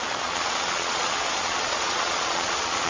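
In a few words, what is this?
rain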